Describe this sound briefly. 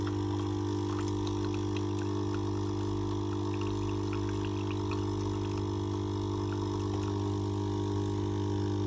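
HiBREW 19-bar capsule coffee machine brewing: its pump hums steadily over the hiss of liquid running into the cup.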